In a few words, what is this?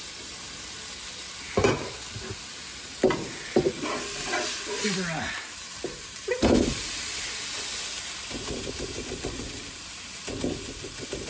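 frying steak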